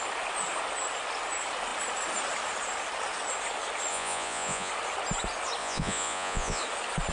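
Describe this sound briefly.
Outdoor garden ambience.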